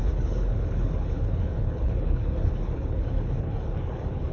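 Steady low rumble of a car's engine and tyres heard from inside the cabin as the car moves slowly.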